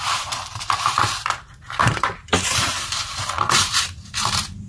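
Crinkling and rustling of packaging being handled, in irregular bursts with a few sharp clicks.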